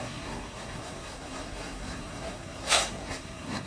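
Fine-tip Faber-Castell artist pen scratching on sketchbook paper in quick short strokes while drawing hair, faint, with one louder stroke about three seconds in.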